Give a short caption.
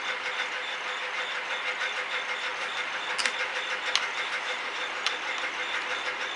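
A steady hum and hiss with a faint, even pulsing.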